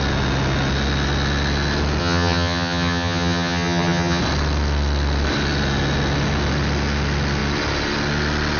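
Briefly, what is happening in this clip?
Thunder Tiger E700 radio-controlled helicopter in flight, its motor and main rotor blades running hard with a steady low hum under a thin high whine that wavers slightly. It is picked up close by a camera mounted on the helicopter.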